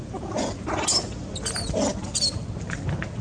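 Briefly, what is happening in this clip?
Long-tailed macaques screaming.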